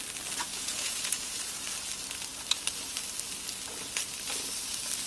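Slices of meat and shiitake mushrooms sizzling on a wire grill mesh over glowing charcoal, a steady hiss with scattered sharp pops and crackles.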